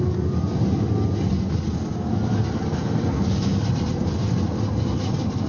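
Ganz tram running along its track, heard from inside the car: a steady low rumble of wheels on rail and the car's running gear.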